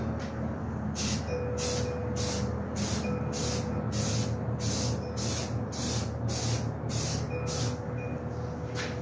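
Aerosol spray-paint can sprayed in short repeated hissing bursts, about two a second, with a brief pause near the end before a few more bursts.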